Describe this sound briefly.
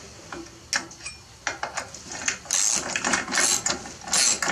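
Socket ratchet wrench on an extension bar clicking in short runs as it turns the mounting bolts of a winch and roller fairlead.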